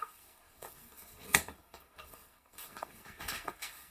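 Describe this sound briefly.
The ribbed plastic hose of an EDON ED8-30L wet/dry vacuum cleaner being handled and moved about: a series of knocks, clatters and scrapes.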